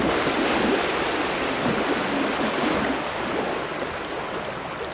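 Water rushing and churning in the wake of a Hacker-Craft wooden motorboat under way: a steady hiss with no clear engine note, easing a little near the end.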